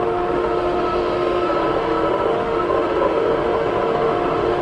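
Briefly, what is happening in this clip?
Home-movie film projector running: a steady mechanical whir with a hum of several steady tones.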